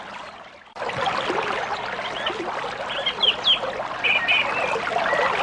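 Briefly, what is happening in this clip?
Steady rush of river water running over shallow rocky riffles.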